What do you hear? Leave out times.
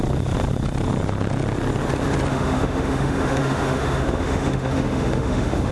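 Multirotor drone's electric motors and propellers whirring steadily, heard from the camera riding on the drone.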